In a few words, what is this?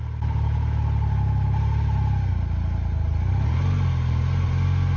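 motorcycle engine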